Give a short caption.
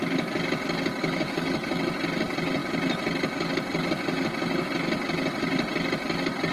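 Benedini sound module in an RC biplane model playing a recorded de Havilland Tiger Moth engine at a steady idle through the model's speaker, giving the even, rhythmic beat of a four-cylinder Gipsy Major.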